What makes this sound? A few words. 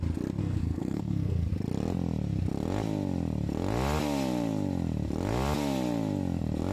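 motorcycle engine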